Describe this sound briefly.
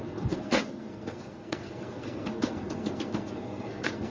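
Steady hum of a rolled-ice-cream cold plate's refrigeration unit running.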